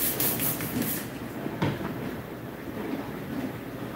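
Hand trigger-spray bottle of Star San sanitizer spritzed several times in quick succession onto airlock parts, each spritz a short hiss. A single knock follows a little under two seconds in.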